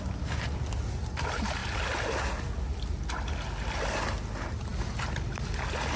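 Long-handled tool swept and stirred through a shallow flooded ditch: repeated swishes and sloshes of water, with two sharp knocks, about one and a half seconds in and near the end.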